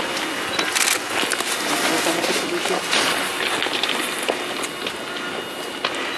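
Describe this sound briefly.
A person talking in stretches, with pauses between, and a few sharp clicks in the quieter middle stretch.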